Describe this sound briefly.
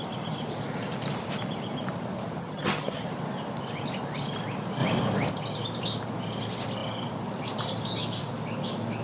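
Small wild birds chirping.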